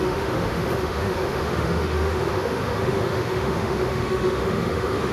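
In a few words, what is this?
cutlery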